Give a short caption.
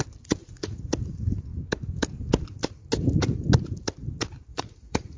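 Knife blade stabbing again and again into lake ice, chipping out a hole through it.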